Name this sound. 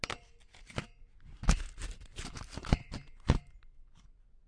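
metal scraping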